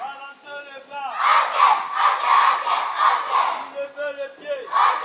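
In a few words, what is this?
children crowd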